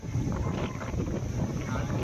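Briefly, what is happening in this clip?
Waterfall pouring into a pool, a steady heavy rush of water with wind buffeting the microphone.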